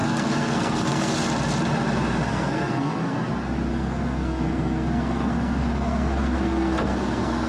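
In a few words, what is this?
excavator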